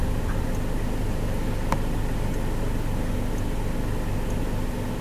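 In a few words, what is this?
car engine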